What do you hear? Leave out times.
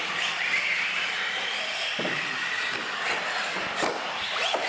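Radio-controlled UTV trucks racing, their motors whining and rising and falling in pitch with the throttle, with several short knocks spread through.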